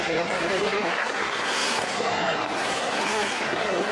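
Busy ice-rink noise: a dense, steady crackle of skate blades scraping and cutting the ice, with sticks and pucks clicking, echoing in the hall.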